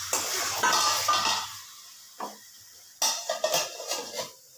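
Chicken sizzling in a steel pan while a plastic spatula scrapes and stirs it; the sizzle dies down after about two seconds. Then a stainless steel lid is set on the pan with a clatter of several sharp metallic clinks.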